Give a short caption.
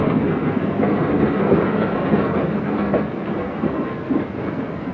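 Freight train running on the rails.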